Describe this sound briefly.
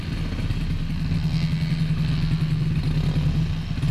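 Dirt bike engines running at low speed, a steady drone with other trail bikes around.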